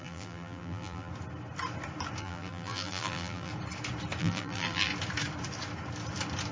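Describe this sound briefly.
Light, scattered crunching and crackling as thin Pocky biscuit sticks are bitten and chewed.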